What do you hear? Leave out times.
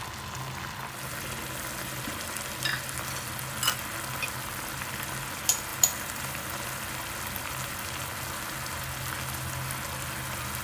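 Fermented soybeans (sieng) and their liquid sizzling in hot oil and garlic in a frying pan, stirred with a metal spatula that clicks and scrapes against the pan.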